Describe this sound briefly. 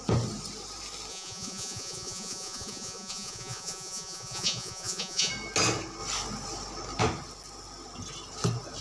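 Kitchen clatter at a gas stove while a paratha cooks on a tawa: scattered knocks and clinks of the pan and utensils over a steady hiss.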